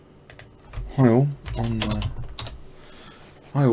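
Computer keyboard keys clicking a few times, with a man's voice speaking briefly in the middle, words unclear.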